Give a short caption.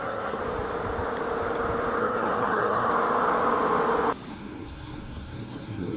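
Steady high-pitched chorus of crickets and other insects.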